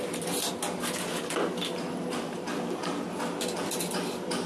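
Light clicks and knocks of a plastic water pipe and hand tools being handled, the two sharpest about half a second and one and a half seconds in, over a faint steady hum.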